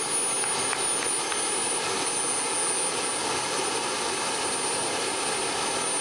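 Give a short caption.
AMT model gas turbine jet engine of about 45 lb thrust running at a steady speed: a loud, even rush of exhaust with a high, steady whine over it.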